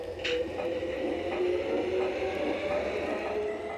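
LGB garden-scale model electric locomotive and coaches running past on outdoor track: a steady, slightly wavering motor-and-gear whine with wheel rumble and a sharp click about half a second in. It grows louder early on and fades near the end as the train goes by.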